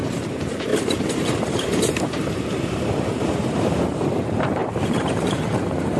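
Wind buffeting the microphone on a moving motorcycle, over the steady noise of the bike running along the road.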